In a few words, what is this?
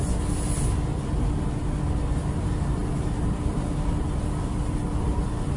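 room noise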